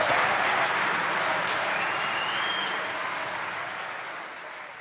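Audience applauding, the clapping gradually fading out.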